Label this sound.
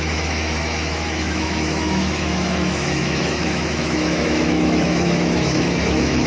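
hum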